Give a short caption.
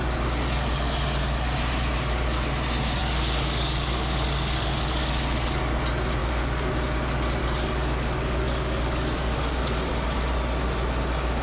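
MTZ-82 Belarus tractor's four-cylinder diesel engine running at a steady speed, heard from inside the cab.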